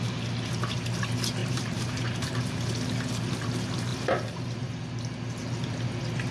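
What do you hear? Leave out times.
Kitchen tap running steadily into a stainless-steel sink, splashing over fresh croakers as they are rinsed.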